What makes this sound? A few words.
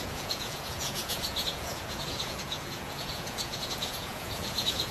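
finch flock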